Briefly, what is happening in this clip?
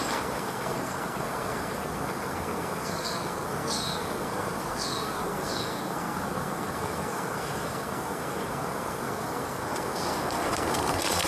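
A bird gives several short falling whistled calls over a steady outdoor hiss.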